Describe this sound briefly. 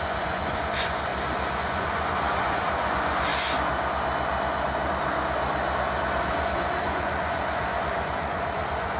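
Norfolk Southern SD70M-2 diesel-electric locomotive, with its 16-cylinder EMD 710 two-stroke engine, running while standing at the head of a freight train.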